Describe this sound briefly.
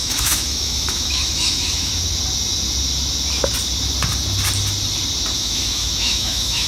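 Steady high-pitched insect chorus.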